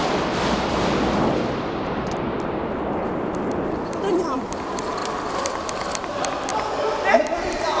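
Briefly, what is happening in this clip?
Kalashnikov rifle shots echoing through the museum's halls.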